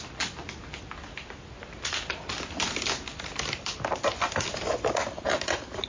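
Plastic packaging crinkling and crackling as it is handled: a few faint clicks, then a dense run of crackles from about two seconds in.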